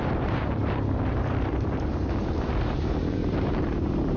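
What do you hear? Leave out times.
CFMOTO 600 ATV's single-cylinder engine running under load on a trail ride.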